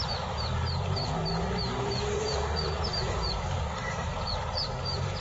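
Mallard ducklings peeping: a rapid series of short, high peeps, about three a second, over a low background rumble.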